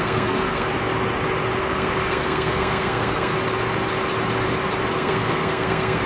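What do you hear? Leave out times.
A steady machine hum with one unchanging tone running under it, like a motor or fan.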